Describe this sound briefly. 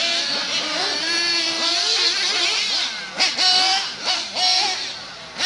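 Small two-stroke nitro engines of 1/8-scale RC off-road buggies (a Kyosho Inferno MP9 and a Losi) revving on and off the throttle.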